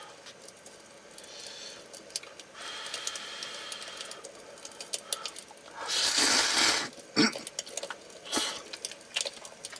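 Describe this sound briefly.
Many small clicks, taps and clatters of tableware and utensils at a meal.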